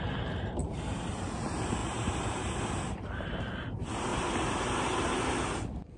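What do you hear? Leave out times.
An inflatable being blown up by mouth: long, breathy exhales into the valve, with two short pauses for breath.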